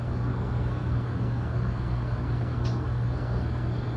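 Steady low hum with a haze of room noise, and one faint click about three seconds in.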